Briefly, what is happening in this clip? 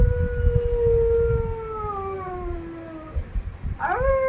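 A boy imitating a wolf's howl with his voice.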